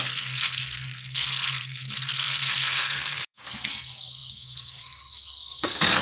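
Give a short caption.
Tap water pouring into a stainless steel pot of raw beef offal in a sink, rinsing it.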